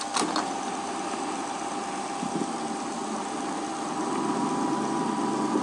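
Grundig reel-to-reel tape recorder started: a mechanical clunk as the play key engages, then the tape transport running with a steady tape hiss and a faint hum before the recording's sound begins.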